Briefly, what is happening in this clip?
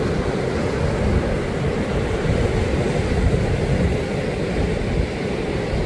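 Ocean surf breaking and washing up a sandy beach.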